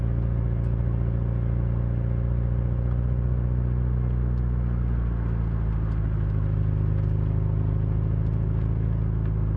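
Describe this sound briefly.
Subaru WRX STI's turbocharged 2.0-litre flat-four engine running steadily at low revs as the car drives slowly, heard from inside the cabin with road noise.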